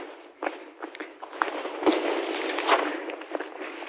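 Footsteps crunching through fresh snow: a run of short crunches about every half second, then a longer, louder stretch of crunching about two seconds in.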